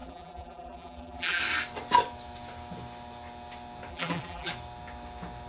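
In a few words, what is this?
aerosol spray can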